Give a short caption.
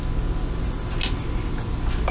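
A few faint, scattered clicks and taps of a spoon and a red plastic measuring cup against the yogurt tub and a glass mason jar as Greek yogurt is scooped in, over a low steady hum.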